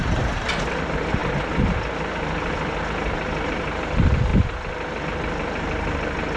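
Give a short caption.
Nissan Cabstar truck's diesel engine idling while it drives the Multitel boom lift's hydraulics.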